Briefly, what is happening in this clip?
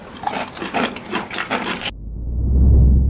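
Crisp crackling and rustling of fresh salad leaves being handled in a glass bowl, a rapid irregular run of small clicks.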